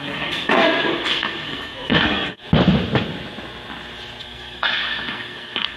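Tennis ball being struck by a racket and bouncing on an indoor hard court: several sharp hits, each with a short echo, the loudest a little under three seconds in and quieter ones later.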